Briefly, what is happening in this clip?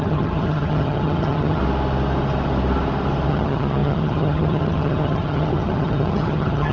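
Off-road vehicle's engine running steadily at low revs, heard from inside its metal cab as it creeps along a rough track. The engine note holds even throughout, with only slight shifts in pitch.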